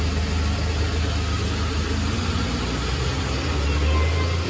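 Arctic Cat Wildcat side-by-side's engine idling steadily, heard from the cab, a deep even rumble that swells slightly near the end.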